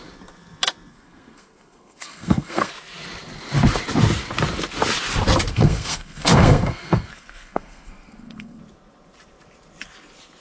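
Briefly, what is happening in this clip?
Gear being handled in a small space: a few sharp clicks.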